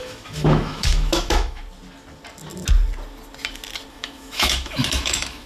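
Hand tools and metal gun parts being handled during disassembly: scattered sharp clicks and clatter with a few dull knocks, and a quick run of clicks near the end.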